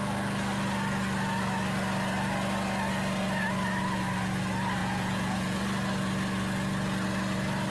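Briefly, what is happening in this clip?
Big lifted mud-truck engines running hard under load in a truck tug-of-war, one steady high engine note held for a long stretch.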